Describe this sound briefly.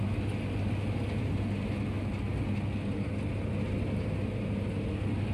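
Claas Mercator 75 combine harvester heard from inside its cab while harvesting barley: engine and threshing machinery running steadily and loudly under load, a low hum with mechanical rattle over it.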